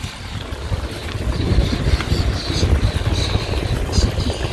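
Wind buffeting the microphone and road rumble while riding a bicycle, with a few short high chirps now and then.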